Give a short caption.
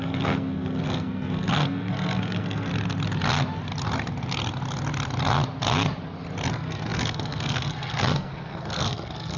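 Supercharged V8 engine of a hydroplane race boat running steadily as the boat slows and comes down off the plane.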